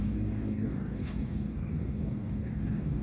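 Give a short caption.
Steady low rumble of motor traffic.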